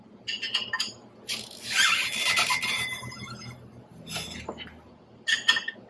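Steel wrench clinking and rattling on the bolts of a tracked mower's drive sprocket as the wrench turns the sprocket assembly. There are a few sharp clinks, then a longer scraping rattle about one and a half seconds in, and another run of sharp clinks near the end.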